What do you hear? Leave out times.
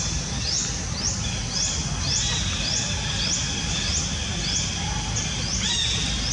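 Insect chirping outdoors.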